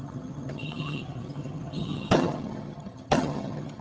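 Two loud, sharp explosive bangs about a second apart in a street clash, each trailing off with a short echo. Brief shrill high tones come before them.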